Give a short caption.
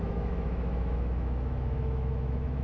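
Keio city bus running on its route, heard from aboard: engine and drivetrain hum with tyre and road rumble.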